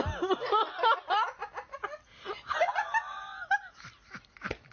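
A person laughing in quick, choppy bursts, then again more drawn out about three seconds in. There is a single knock about four and a half seconds in.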